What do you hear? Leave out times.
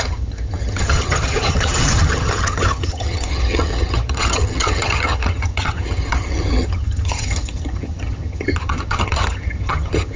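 A person chewing breaded McDonald's Chicken McNuggets close to the microphone, with crunching bites and wet mouth noises throughout.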